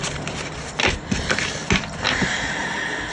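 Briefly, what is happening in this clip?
A deck of cards being shuffled and split by hand.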